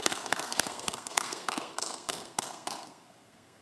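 Scattered applause from a small audience: separate sharp claps, several a second, dying away about three seconds in.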